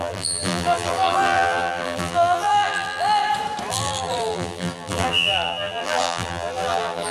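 Basketball bouncing on a hardwood gym floor, with sneakers squeaking in short rising-and-falling chirps around the middle, and players' calls, all echoing in the gym.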